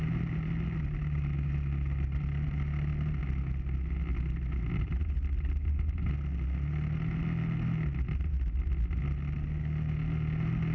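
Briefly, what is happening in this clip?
KTM 990 Adventure R's V-twin engine running under way, its pitch rising and falling repeatedly with throttle and gear changes.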